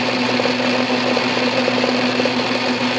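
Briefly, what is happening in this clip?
Metal lathe running steadily with a steady hum, turning a drill bit that is being fed slowly into a small steel part; the bit is making very little progress, which the machinist puts down to harder material or a dull bit.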